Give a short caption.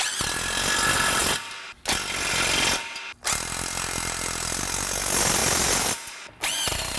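DeWalt cordless impact gun hammering, in a series of long bursts with brief pauses between them. It is running down the nuts and bolts that clamp the new catalytic converter's flanges to the exhaust pipe.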